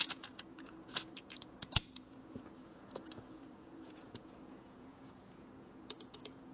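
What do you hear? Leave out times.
Steel gears, shaft and washers of a 1972 Yamaha 250 MX gearbox clicking and clinking as they are handled and fitted together by hand.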